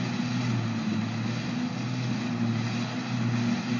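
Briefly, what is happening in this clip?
John Deere 6810 self-propelled forage harvester picking up grass silage, with a tractor and trailer running alongside. Their engines and machinery make a steady, continuous drone that slowly fades as they move away.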